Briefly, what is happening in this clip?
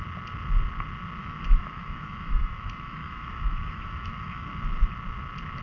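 Underwater sound picked up by a submerged GoPro Hero 10.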